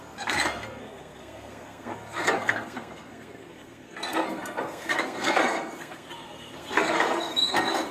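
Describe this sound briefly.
Steel loading ramps clanking and knocking irregularly under a Sany SY20 mini excavator as it crawls down them off a truck, with the machine's engine running low underneath.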